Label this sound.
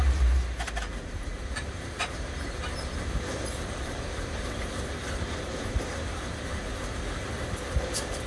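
chain hoist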